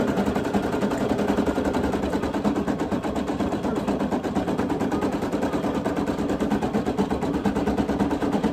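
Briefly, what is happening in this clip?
Brother PE800 embroidery machine starting a design.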